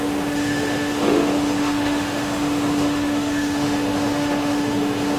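H2S ground-mapping radar scanner's electric drive motor running and turning the dish at its slow speed: a steady whirring hum with a fainter high whine over it.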